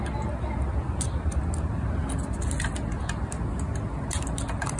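Small clicks and taps from a First Gear toy garbage truck's side-loader arm and little plastic trash cans being handled by hand, with one sharper click about four seconds in.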